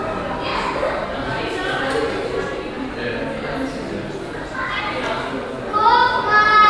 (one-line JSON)
{"title": "stuttgart, rathaus, public exhibition", "date": "2010-06-20 13:50:00", "description": "visitor ambience at an exhibition on the 4th floor of the building\nsoundmap d - social ambiences and topographic field recordings", "latitude": "48.77", "longitude": "9.18", "altitude": "250", "timezone": "Europe/Berlin"}